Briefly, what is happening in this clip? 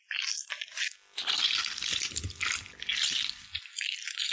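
Close-miked crisp crackling, clicking and scraping as a metal comedone-extractor loop and tweezers prise the thin translucent skin off corn kernels, with small metallic clinks. The crackles come in clusters.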